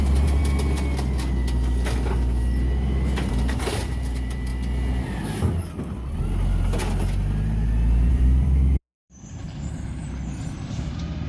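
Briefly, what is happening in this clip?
Peterbilt 320 garbage truck with an Amrep automated side-loader at work: the engine revs up and down with each arm cycle while the hydraulics whine in rising and falling glides, and carts clank as they are lifted and emptied.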